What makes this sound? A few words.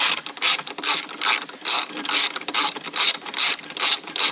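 ratchet wrench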